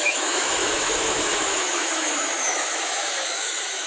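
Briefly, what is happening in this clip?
Electric drill with a large twist bit boring a hole through a painted board, the motor running steadily at speed.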